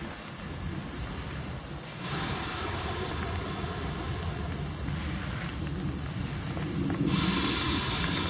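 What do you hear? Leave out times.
Insects singing: a steady, unbroken high-pitched trill.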